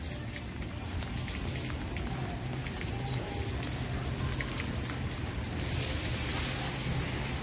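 Steady rain falling on a wet city street, with many small sharp ticks through it and a low steady rumble underneath.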